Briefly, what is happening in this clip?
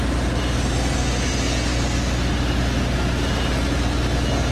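Steady drone of construction machinery running: a low hum with a hiss over it.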